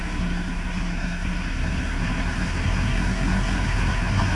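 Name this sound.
utility vehicle engine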